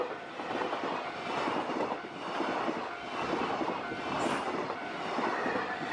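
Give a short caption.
Freight train hauled by an EF210 electric locomotive passing close by, its container wagons' wheels clattering over the rail joints in a regular rhythm.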